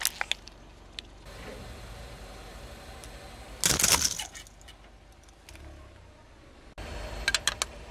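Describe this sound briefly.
Car tyre rolling over plastic toys and other objects and crushing them: bursts of cracking and crunching over the low rumble of the idling car.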